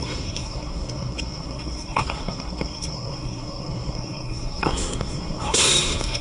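Tennis ball struck by rackets and bouncing on a hard court during a rally: three sharp pops, one about two seconds in and two near the end, the last the loudest. Crickets chirr steadily in the background.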